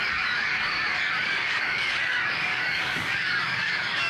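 A large flock of birds calling without a break, many overlapping calls at once.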